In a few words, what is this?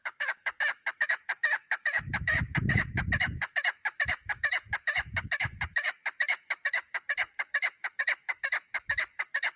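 chukar partridge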